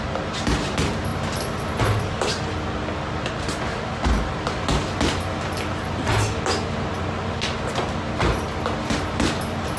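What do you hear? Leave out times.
Gloved punches and kicks landing on a hanging Everlast heavy bag in a steady rhythm.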